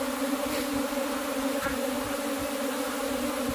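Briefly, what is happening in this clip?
Thousands of honey bees in a dense cluster buzzing together in a steady, unbroken low hum that holds one pitch throughout.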